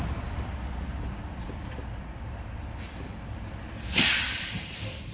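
City bus engine running with a low steady rumble as the bus slows in traffic, then, just past the middle, a short loud hiss of compressed air from the air brakes that fades out over about a second.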